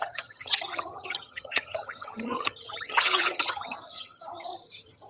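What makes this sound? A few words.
fish splashing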